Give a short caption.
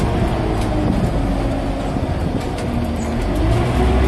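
Scania OmniCity single-deck bus on the move, heard from inside the saloon: a deep diesel engine drone with a steady drivetrain whine.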